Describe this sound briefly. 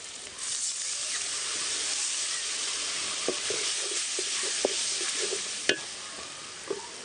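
Sliced onions and spices sizzling in hot oil in a metal pot, with a wooden spatula stirring and knocking against the pot in short clicks. The sizzle eases later on, after the chilli powder is stirred in.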